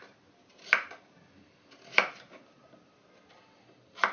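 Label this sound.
knife chopping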